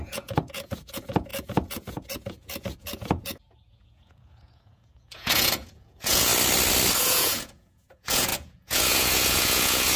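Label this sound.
impact wrench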